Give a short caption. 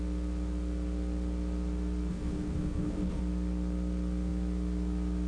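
Steady electrical mains hum, unchanging in pitch and level, with a hiss over it.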